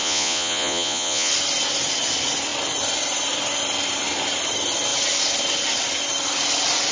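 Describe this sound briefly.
Handheld immersion blender running steadily in a galvanized metal bucket of dry homemade laundry soap powder, a motor whine over a gritty churning hiss as essential oil is blended into the powder.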